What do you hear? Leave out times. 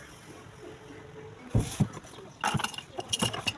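Knocks and clatter of things being handled and set down on a shelf: a few separate knocks.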